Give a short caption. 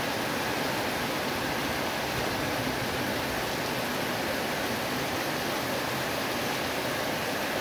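Heavy rain falling steadily, a dense, unbroken hiss.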